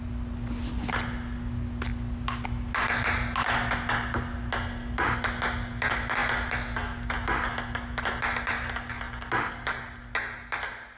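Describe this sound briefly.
Ping-pong balls dropping and bouncing on a hard surface. A single click comes first.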